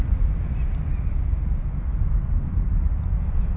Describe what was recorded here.
Riverside Park, The distant sound of aircraft taking off, Holiday, Sunny mild weather, Please turn up the volume, Binaural recordings, Zoom H4n+ Soundman OKM II